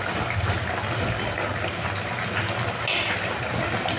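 Curry gravy boiling on high heat in an iron kadai, a steady bubbling and crackling, with one sharp click about three seconds in.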